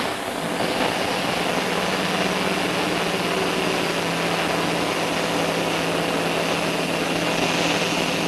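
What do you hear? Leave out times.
Inside a Sydney R set double-deck electric train car: a steady, even hum of onboard electrical equipment.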